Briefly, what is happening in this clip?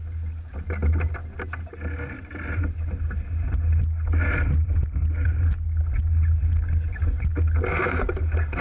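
Sailboat under way: water rushing and splashing along the hull with wind buffeting the microphone as a steady low rumble, and scattered knocks and clicks.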